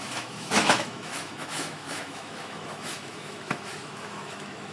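Food-prep handling sounds: gloved hands working a filled bread sandwich through batter beside a tray of breadcrumbs, heard as scattered short rustles and a few sharp clicks, the loudest rustle about a second in.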